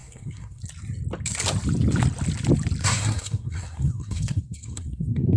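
Water sloshing and splashing unevenly against the hull of a small fishing boat, with a few sharper splashes.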